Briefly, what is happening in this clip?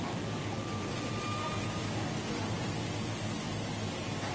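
Potato peeling machine and mesh belt conveyor running steadily: a continuous, even mechanical din.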